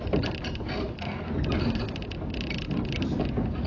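Inside a local train pulling out of a station: a steady rumble of wheels on rails, with many quick clicks and rattles over it.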